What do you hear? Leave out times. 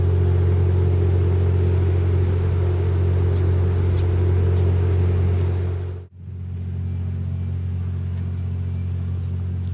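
Diesel engine of the Kiha 87 series Twilight Express Mizukaze train running at the platform, a loud steady low drone.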